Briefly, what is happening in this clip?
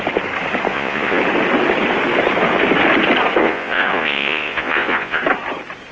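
Dense, irregular patter of sharp cracks and pops.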